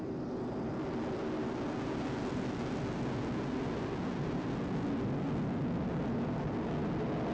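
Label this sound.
aircraft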